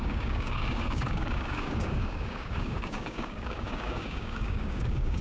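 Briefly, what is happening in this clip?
Mountain bike descending a dirt flow trail at speed: knobby tyres rolling over the surface, the bike rattling, and wind buffeting the GoPro's microphone. The rolling noise drops away briefly a few times.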